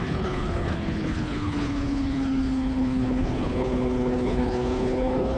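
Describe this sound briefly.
Suzuki GSX-R sportbike engine at racing speed on track, recorded onboard. Its pitch climbs and falls several times as the throttle is opened and rolled off through the corners, over a steady rush of wind noise.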